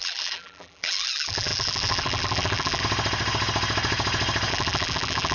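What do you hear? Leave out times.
Honda Foreman 500 single-cylinder four-stroke ATV engine being cranked by its starter on its first start after a rebuild.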